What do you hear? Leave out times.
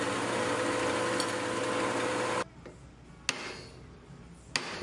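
Belt grinder running steadily.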